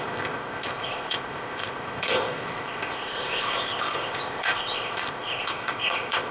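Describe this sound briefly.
Scattered clicks and knocks of metal tools and brake parts being handled.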